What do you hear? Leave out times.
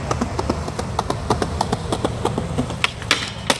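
Skateboard rolling on concrete and a brick ledge: a steady low rumble of the wheels with many sharp clicks as they cross seams and edges.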